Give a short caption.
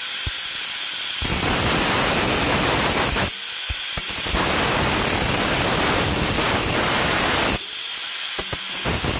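Drill Master angle grinder with a cut-off disc cutting a metal bar held in a vise, after a few knocks of the tool being handled.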